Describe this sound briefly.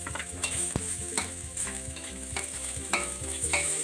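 Sliced garlic, shallots, chillies and tomato sizzling as they sauté in a wok, with a metal spatula scraping and tapping against the pan as they are stirred.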